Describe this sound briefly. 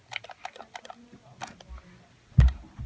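Irregular crunchy clicks and crackles of an apple being bitten and chewed.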